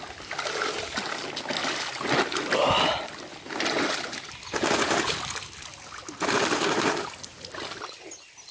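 Water splashing and sloshing as a large fish thrashes while men wading in shallow water grab it by hand. There are two louder bursts of splashing, about four and a half and six and a half seconds in.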